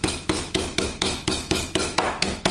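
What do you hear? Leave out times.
Meat mallet pounding a pork cutlet inside a plastic zip-top bag to flatten it thin.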